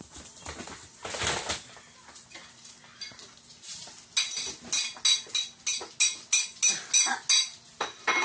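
Squeaky dog toy squeezed over and over: a quick run of short, high-pitched squeaks, about three a second, starting about four and a half seconds in, after a few soft knocks.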